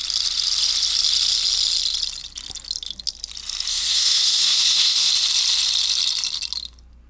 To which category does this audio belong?
Sound effects > Objects / House appliances